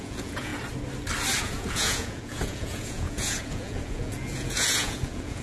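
A concrete mixer's engine running steadily, with several short scraping rushes as wet concrete is tipped and spread over the steel reinforcing mesh of a roof slab.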